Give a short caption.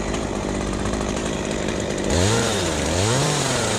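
Two-stroke chainsaw revved up and down in short bursts several times.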